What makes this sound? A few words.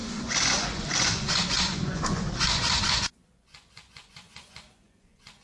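footsteps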